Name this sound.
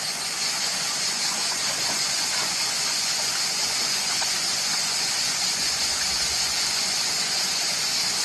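stream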